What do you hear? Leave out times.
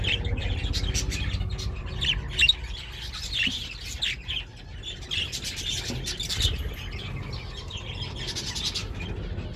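A flock of budgerigars chattering and chirping continuously.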